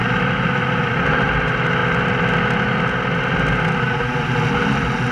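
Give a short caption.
FPV multirotor drone's electric motors and propellers running, heard from the drone itself, a steady mix of several tones over a rushing noise.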